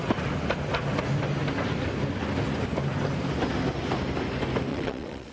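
Narrow-gauge steam train rolling slowly past close by, its coaches' wheels clicking irregularly over the rail joints. The noise drops away about five seconds in.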